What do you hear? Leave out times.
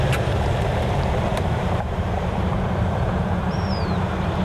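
Toyota Hilux ute driving along a gravel road: steady engine drone with the rush of tyres on loose gravel, slowly fading as it draws away.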